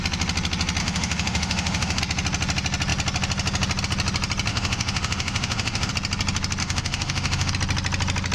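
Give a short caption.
Single-cylinder Lister diesel engine running steadily at a constant speed, its firing strokes making a fast, even beat.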